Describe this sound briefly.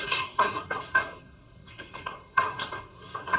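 80×80 mm ITEM aluminium extrusion profiles knocking and scraping against each other as the fastener lock sliders in one profile's end are worked into the T-slot of the other.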